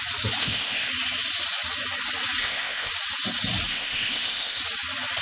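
Bathroom sink tap running, a thin stream of water falling steadily into the basin.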